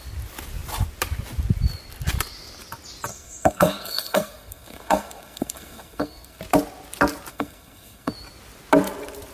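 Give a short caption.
Hatchet striking wood: a series of irregular, sharp wooden knocks, some with a short hollow ring.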